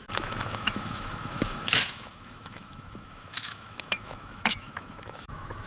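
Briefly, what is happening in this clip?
Homemade pasta tipped into a steaming pot of boiling water over a wood fire and stirred with a spoon.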